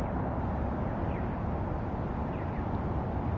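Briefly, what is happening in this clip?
Steady low rumble of outdoor city noise.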